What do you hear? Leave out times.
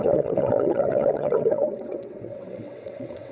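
A scuba diver breathing through a regulator, heard underwater.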